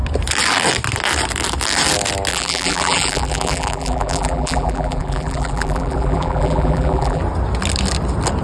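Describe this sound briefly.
Clear protective plastic film being peeled off a new Power-Pole shallow-water anchor: a steady run of crackles and sharp snaps.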